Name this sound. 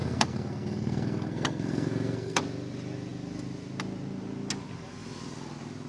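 vehicle engine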